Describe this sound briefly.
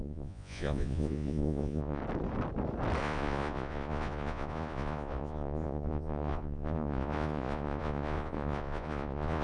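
Storm wind buffeting a phone's microphone in gusts, with rain.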